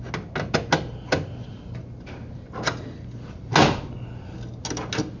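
Metal telescoping warming-drawer slide rail clicking and rattling as it is seated and pulled out, with one sharp, louder metallic click about three and a half seconds in.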